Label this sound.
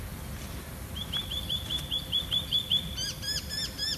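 bird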